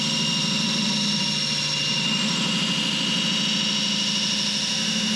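Belt grinder running steadily with an axe head's steel bit pressed against its metal-grinding belt, putting an edge on the axe: a steady whine over a grinding hiss.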